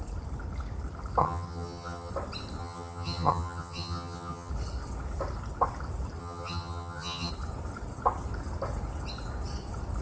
Soundscapes > Nature
A wet and froggy creek loop! With added serenade from the bugs. Not sure which specific one is making the sound, but I could see dragonflies everywhere. Recorded in summer in Victoria, Australia. Looped with REAPER
ambiance, Australia, bugs, creek, dragonfly, field-recording, frog, insects, loop, nature, summer